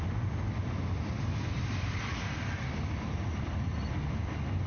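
Road and engine noise heard inside a moving car: a steady low rumble, with a brief swell of hiss about two seconds in.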